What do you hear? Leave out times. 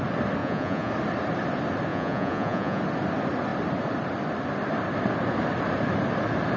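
Ocean surf breaking and washing up onto a beach.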